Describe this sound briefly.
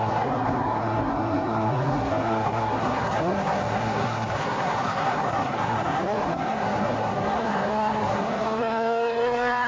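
High-performance car engines accelerating on a highway. First an engine revs up through the gears in rising steps.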